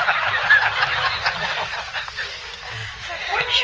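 Studio audience laughing: a dense burst of many voices that peaks at the start and dies down over the next couple of seconds, with a single voice near the end.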